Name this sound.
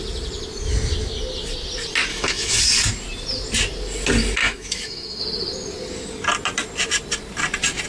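rotary tool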